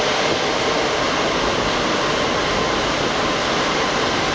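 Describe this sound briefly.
Metro train running, heard from inside the passenger car.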